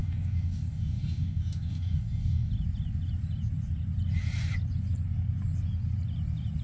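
Outdoor ambience: a steady low rumble with faint, quickly repeated bird calls, a brief burst of noise about halfway through and two short clicks near the end.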